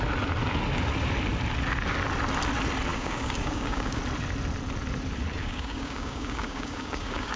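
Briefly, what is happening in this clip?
Wind buffeting the microphone of a riding mountain bike's camera, over the steady rush of its tyres rolling on a dirt trail, with scattered small clicks and rattles.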